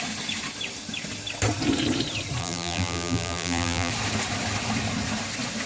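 American Standard Champion toilet flushing, with water swirling and draining down the bowl. A single sharp click comes about one and a half seconds in.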